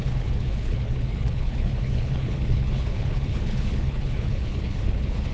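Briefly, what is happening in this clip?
Steady low rumble of a car driving on a rain-soaked highway, heard from inside the cabin, with the hiss of tyres on the wet road.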